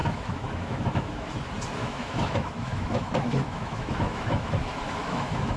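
Boat at sea: steady wind and water noise with irregular knocks and clatter against the hull.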